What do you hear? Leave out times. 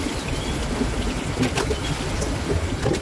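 Stainless steel pitchers and a large steel pot clinking and knocking against each other as they are washed in a basin of water, with water splashing and pouring.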